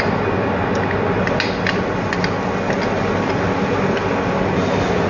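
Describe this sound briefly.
Steady hum of an induction cooktop's cooling fan.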